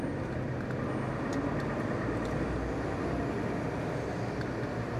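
Renault Premium truck's diesel engine running steadily as the truck drives, heard from inside the cab as an even, low drone.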